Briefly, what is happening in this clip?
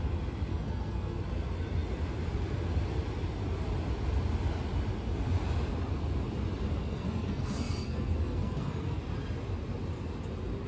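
Double-stack intermodal freight train rolling past, a steady low rumble of steel wheels on rail.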